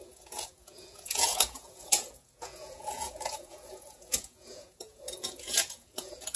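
Knife cutting and working into a raw whole turkey by hand: scattered short rustles and clicks at irregular times, a little louder about a second in and near the end.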